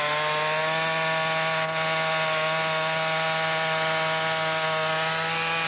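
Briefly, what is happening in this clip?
Two-stroke chainsaw running at high revs while cutting into a log.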